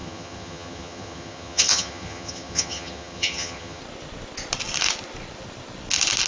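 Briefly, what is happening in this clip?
Arc welder crackling in a few short bursts while steel gas-line pipe is tacked into a steel tank.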